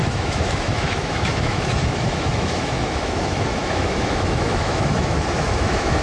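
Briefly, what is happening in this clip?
Sea wind blowing on the microphone as a steady low rumble, over small waves washing onto a sandy beach.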